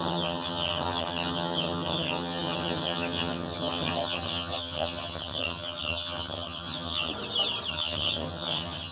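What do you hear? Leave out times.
Chickens clucking in the background, over a dense high chirping that runs throughout.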